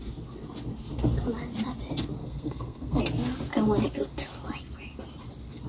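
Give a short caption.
Hushed, whispered speech with soft knocks and shuffling as a person climbs carpeted steps, over a low steady hum.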